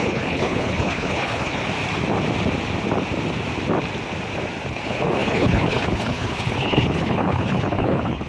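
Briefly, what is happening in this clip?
Flooded river in spate: a torrent of muddy water rushing past in a steady, loud, unbroken rush, with wind buffeting the microphone.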